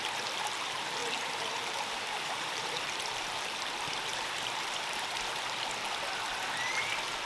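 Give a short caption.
A creek running: a steady rush of flowing water.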